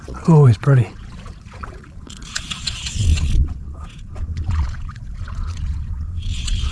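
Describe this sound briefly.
Fly line being stripped in through the rod guides in short pulls.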